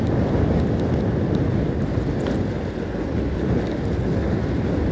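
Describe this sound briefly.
Wind buffeting the microphone of a motorcycle riding at a steady speed, with the bike's engine and road noise underneath.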